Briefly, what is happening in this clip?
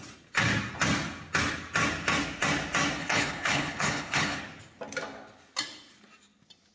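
Sheet-metal balcony cover being knocked down over the edge of a wooden board.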